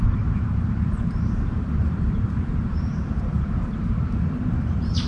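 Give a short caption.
A bird chirping.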